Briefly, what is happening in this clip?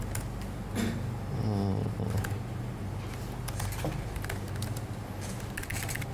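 Laptop keyboard keys tapped in irregular clicks as shell commands are typed, over a low steady electrical hum.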